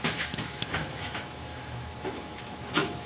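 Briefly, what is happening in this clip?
Irregular clicks and knocks from a hand-squeezed caulking-style dispensing gun being pumped to lay adhesive.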